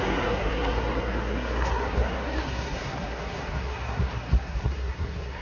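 Steady low outdoor rumble of wind on the microphone and road traffic, with a few knocks about four seconds in.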